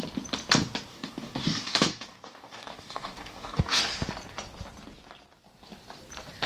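Hard plastic treat balls knocking and rolling over carpet as dogs push them with their noses, treats rattling inside, with the dogs sniffing at them. Irregular knocks and taps, the sharpest around a half, one and a half and three and a half seconds in.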